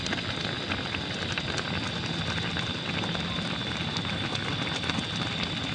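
Pot of spicy noodle soup bubbling on the heat: a steady hiss full of small pops, with a steady high whine underneath.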